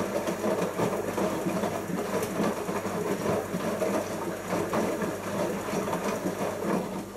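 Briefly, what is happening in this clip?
Siemens iQ front-loading washing machine turning its drum in the final rinse: wet laundry and water tumbling and sloshing.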